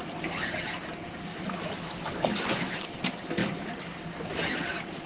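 Water sloshing against the hull of a boat at sea, with wind on the microphone, a low steady hum and a few light knocks.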